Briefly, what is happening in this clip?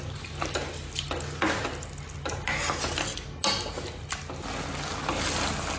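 Spatula stirring a milky vegetable sauce in a wok (kadhai), with irregular clicks and scrapes against the pan.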